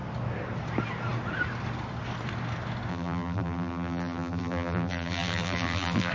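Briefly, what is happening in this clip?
A low, steady engine hum across the water.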